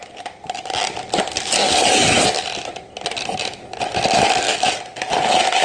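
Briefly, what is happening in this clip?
Plastic bags and cardboard packaging of a toy set being opened by hand: irregular crinkling, rustling and tearing with scattered small clicks. A faint steady buzz runs underneath.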